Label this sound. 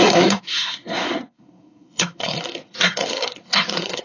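magnetic balls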